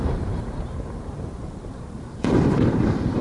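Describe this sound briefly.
Aerial firework shells bursting overhead.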